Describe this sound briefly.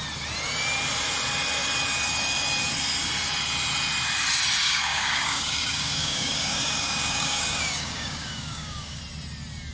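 Makita UB1102Z corded electric air blower running: a high motor whine over rushing air.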